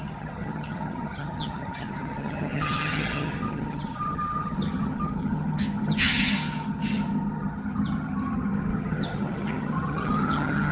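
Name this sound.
bus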